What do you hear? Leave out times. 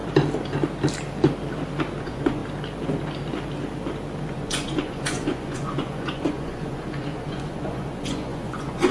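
A person chewing a mouthful of rice and chopped pork sisig close to the microphone: soft, faint mouth sounds with small crunches and smacks.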